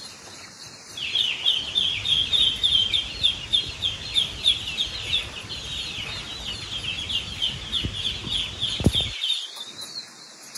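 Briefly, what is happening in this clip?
Steady, dense high-pitched chirping, as of many small birds or chicks peeping together.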